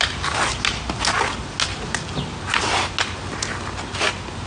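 Rattan sticks clacking together in a Kali partner striking drill: about nine sharp wooden clacks, roughly two a second.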